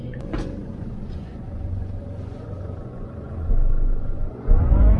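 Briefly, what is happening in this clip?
A 4x4's engine heard from inside the cabin: a low rumble with a few clicks.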